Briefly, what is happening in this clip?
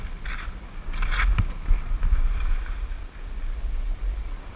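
Skis hissing over soft snow during a descent.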